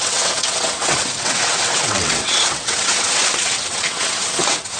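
A thin plastic bag crinkling as hands open it and handle it, with a sharp crackle near the end.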